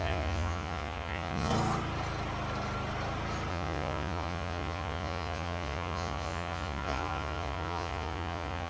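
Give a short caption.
Can-Am Outlander XMR 650 ATV's V-twin engine running steadily under way.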